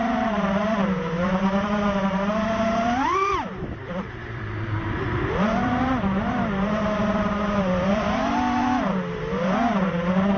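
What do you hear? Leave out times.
Racing quadcopter's four brushless motors (Racerstar 2205 2300kv) spinning three-blade 5045 props, whining with a pitch that swoops up and down in quick throttle blips.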